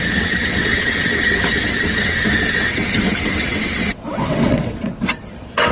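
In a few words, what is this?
water tap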